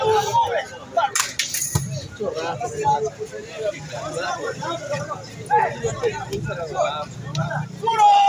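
Men's voices talking and calling out across an outdoor ecuavolley court, with a few sharp knocks about a second and a half to one and a half seconds in.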